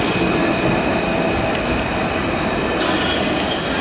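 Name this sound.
tram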